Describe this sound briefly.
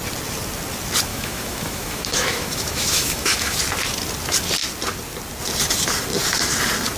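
A sheet of printer paper being folded by hand: faint rustles and short crackles as fingers crease and smooth the folds, coming at irregular moments.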